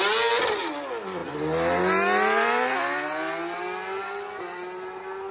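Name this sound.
motorcycle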